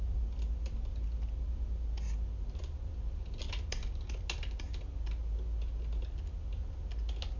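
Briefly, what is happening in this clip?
Irregular clicks from a computer mouse and keyboard, a few at a time with short gaps, over a steady low hum.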